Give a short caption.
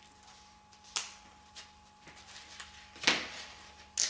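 Backing paper being peeled off an abrasive sheet, with paper rustling and several sharp clicks from the handling.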